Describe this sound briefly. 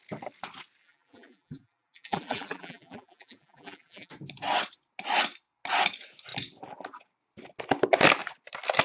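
Plastic shrink-wrap being torn and crinkled off a trading card box, and the box's cardboard flap being opened, in irregular bursts of rustling with short pauses between.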